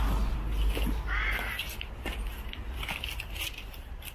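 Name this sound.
crow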